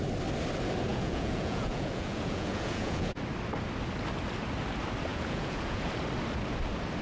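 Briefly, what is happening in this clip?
Whitewater rapids rushing around a kayak, with water splashing close to the microphone as the boat runs through the waves.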